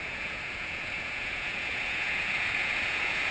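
Whitewater rapid rushing as a raft drifts toward it: a steady hiss of moving water that grows slightly louder toward the end.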